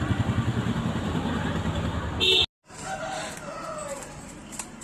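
A low rumbling drone with a fast pulse, ending in a short loud burst about two and a half seconds in that cuts off abruptly; after a brief gap, chickens call and cluck.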